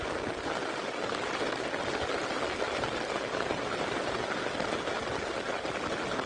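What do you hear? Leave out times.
Heavy rain falling steadily on flooded water and wet grass, an even hiss.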